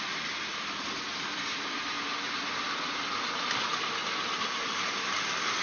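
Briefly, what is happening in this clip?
Plarail battery-powered toy train running fast on blue plastic track.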